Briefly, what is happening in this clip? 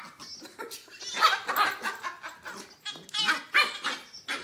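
Pembroke Welsh Corgi puppy barking repeatedly in short barks while playing.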